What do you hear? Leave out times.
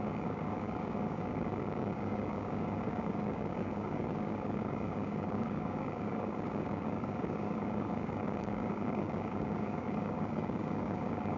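Light helicopter in flight: its engine and rotor make a steady, unbroken drone with an even rush of air, heard from a camera mounted outside the cabin.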